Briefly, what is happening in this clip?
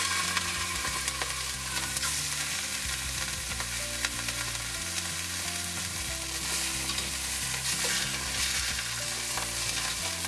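Boneless pork leg searing in hot oil in a stainless pot.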